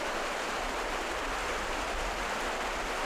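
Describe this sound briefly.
Steady rush of a shallow, rocky river flowing over and around stones.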